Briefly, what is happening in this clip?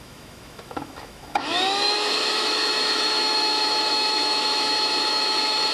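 Small countertop blender with a tall jar blending a chickpea mixture: a few light knocks and clicks.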